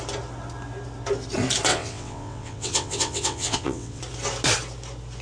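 Scattered clicks, rattles and knocks of hands working among the wiring and fittings inside an open Burnham Alpine boiler cabinet, the sharpest knock a little under five seconds in. A steady low hum runs underneath.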